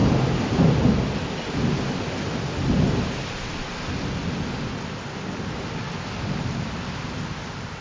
Soundscapes > Nature
Thunderstorm, pt.2
Early in the morning, we are surprised by a very strong thunderstorm that develops and expresses itself violently above our heads with lightning, thunder, strong gusts of wind and pouring rain. The recording took place from the balcony of our room, on the first floor of a small building overlooking Piazza Luigi Salvatore D'Austria, in the town of Lipari on the island of the same name. Now the thunder is much louder and more powerful. The rain has started and is roaring violently on the balcony, on the pavement of the small square it overlooks and on the surrounding houses. The birds have stopped singing, or at least, they sing much less than they did just now. A strong wind can be heard. The chatter of a child and the meow of a lone cat caught in the bad weather. Recorded date: 20/06/2025 at 05:03 with: Zoom H1n with windscreen. Processing: no processing